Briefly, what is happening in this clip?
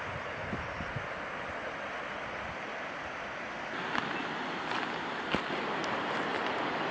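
Steady rushing of wind buffeting an unshielded microphone, with scattered faint clicks.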